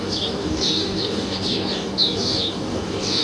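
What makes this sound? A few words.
bird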